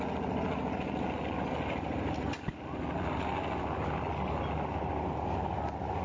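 Engine of a red WWI Fokker triplane flying overhead, a steady drone, with a brief click and dip about two and a half seconds in.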